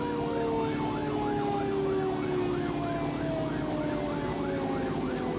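Fire engine siren on a fast yelp, rising and falling about three times a second, with a lower siren tone sliding slowly down in pitch under it. It is heard from inside the truck's cab over the rumble of the running truck.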